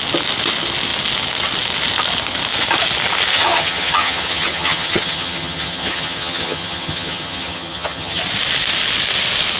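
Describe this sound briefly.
Chicken and beef skewers sizzling on a large round black pan over a wood fire.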